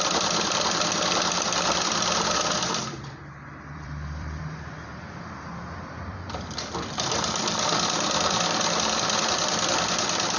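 Manual treadle sewing machine stitching a hem: a fast, even clatter of the needle mechanism that stops for about four seconds a few seconds in, then starts again and runs on.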